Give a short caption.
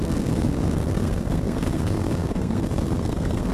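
Yamaha R15M's 155 cc single-cylinder engine held flat out near top speed, at about 138 to 139 km/h, under a loud, steady rush of wind on the helmet-mounted microphone.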